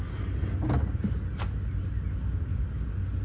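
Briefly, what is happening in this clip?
Steady low rumble with a few sharp clicks and knocks.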